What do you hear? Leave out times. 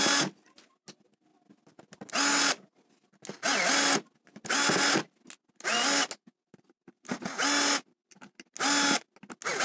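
Cordless drill-driver driving wood screws through the mounting plates of swivel casters into an MDF board.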